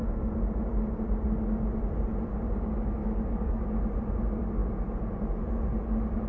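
Steady low rumbling drone with a constant hum, even in level throughout, with no distinct knocks or voices.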